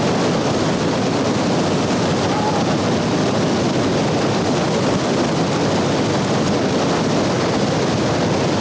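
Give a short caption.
Whitewater rapids rushing, a steady unbroken noise of churning water.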